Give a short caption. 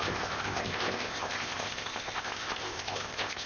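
Horse-drawn carriage rolling over rough ground, its wheels and body rattling steadily with a low rumble and many small clicks.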